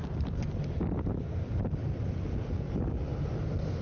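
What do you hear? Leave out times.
A small boat under way at speed through chop, its engine and hull rumbling under heavy wind buffeting on the microphone.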